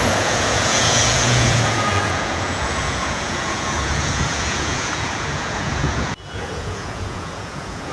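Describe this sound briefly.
City street traffic noise.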